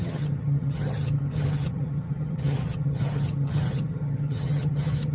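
Gravity-feed airbrush spraying clear coat in about nine short bursts of hiss, each under half a second, as the trigger is pulsed in quick passes over a steady low hum.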